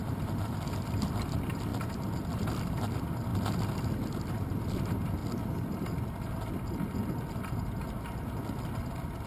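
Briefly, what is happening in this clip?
Steady rushing wind noise and low road rumble picked up by a handlebar-mounted GoPro Hero 2 on a moving bicycle, growing a little louder in the later part.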